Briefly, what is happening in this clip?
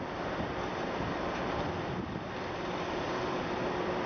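Steady rumble and hum of the container ship ONE Honolulu under way, mixed with wind noise on the microphone and water.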